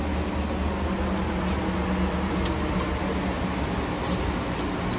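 Steady low hum of an elevator car descending, heard from inside the small cabin, with a few faint light ticks.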